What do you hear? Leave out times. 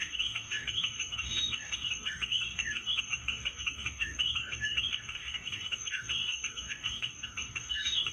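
A dense night chorus of coquí frogs, many short rising chirps overlapping without pause. A steady high-pitched tone runs underneath.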